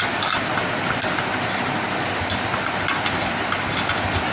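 Scattered small metallic clicks and taps of a screwdriver working the nuts on the body of a dismantled electric iron, over faint background hiss.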